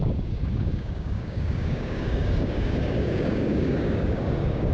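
Wind buffeting the microphone over the wash of surf breaking on the beach, a steady noise that swells slightly towards the end.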